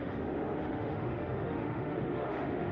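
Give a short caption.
Jet noise from F-16 fighter jets making a fly-by.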